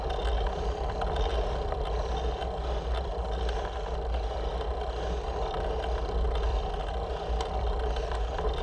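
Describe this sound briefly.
Road bike riding along a sealed road, heard through a handlebar-mounted camera: a steady rumble of wind and tyre noise with small scattered rattles from the bars and mount.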